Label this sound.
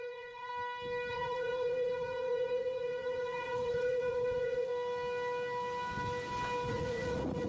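warning siren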